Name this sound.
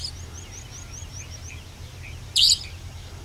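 nightjar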